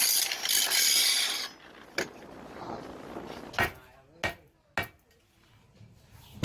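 Angle grinder grinding the steel of an axe head, cutting off about one and a half seconds in. Then four sharp knocks about a second apart, and a short louder noise near the end.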